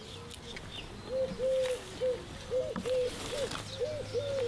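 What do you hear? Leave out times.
A pigeon cooing in repeated phrases of several low, hooting notes, with faint small-bird chirps behind.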